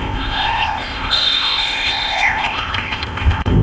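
Voices of players and spectators shouting on a football field, with a referee's whistle blown in one steady blast of about a second, starting about one and a half seconds in. Near the end the sound cuts out briefly and returns with low wind rumble on the microphone.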